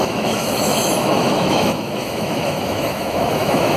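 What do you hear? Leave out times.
Freight train wagons rolling past close by: a steady rumble and clatter of steel wheels on the rails.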